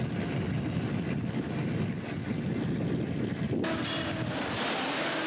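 Low rumble of wind on the microphone and the sea aboard a fishing boat; about three and a half seconds in it switches abruptly to a steady hiss with a constant machine hum.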